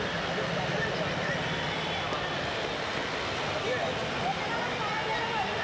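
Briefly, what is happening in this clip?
Steady, loud outdoor background noise with indistinct distant voices mixed in.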